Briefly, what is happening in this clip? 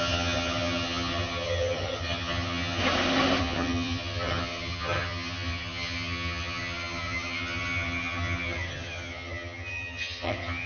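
Heavy diesel earthmoving machinery working, its engine running and revving under load.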